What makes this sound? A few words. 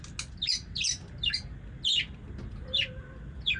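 budgie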